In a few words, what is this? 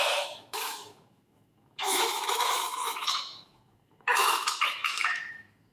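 slime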